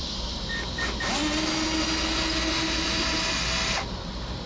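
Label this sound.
cordless drill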